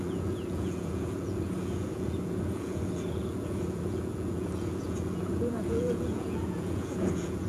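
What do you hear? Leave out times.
A small engine running steadily nearby, a low drone with an even pulse, over the faint squirts of milk being hand-stripped from a goat's teat into a plastic bottle.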